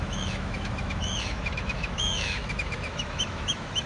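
Arctic tern calling: high, harsh arching cries about once a second, then quick runs of short, clipped notes through the second half.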